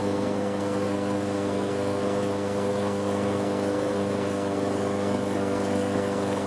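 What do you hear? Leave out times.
Walk-behind lawn mower's small single-cylinder engine running steadily at a fixed speed.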